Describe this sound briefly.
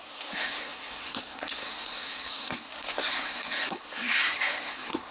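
An axe chopping into a fallen conifer log.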